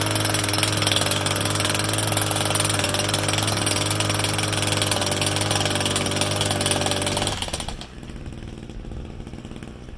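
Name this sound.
post driver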